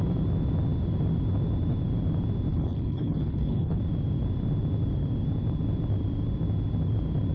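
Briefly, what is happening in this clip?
Cabin noise from a Boeing 777-200ER's Pratt & Whitney PW4090 turbofans at takeoff power just after liftoff and into the climb. It is a loud, steady rumble with a thin, steady high whine above it.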